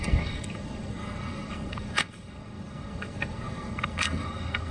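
A wet wooden match handled and struck against the striker strip on the side of a matchbox: a sharp click about two seconds in, and a short scrape-like click just after four seconds as the match head is drawn across the striker.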